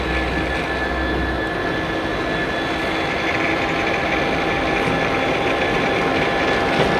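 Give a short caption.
Class 66 diesel locomotive's two-stroke EMD V12 engine running as it moves slowly at shunting speed, with a steady high whine. It grows gradually louder as the locomotive draws closer.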